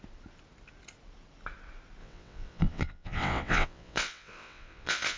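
Shotgun shots: five sharp reports starting about three seconds in, the first two and the last two close together.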